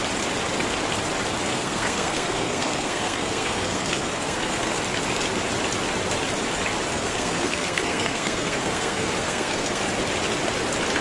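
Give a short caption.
Heavy rain pouring steadily on foliage, a muddy lane and a corrugated metal roof, a continuous hiss with scattered sharp ticks of individual drops.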